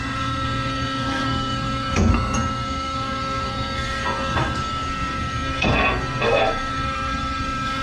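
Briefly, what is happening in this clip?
Steady electrical hum.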